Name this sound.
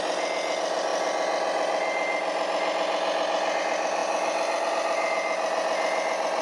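RC truck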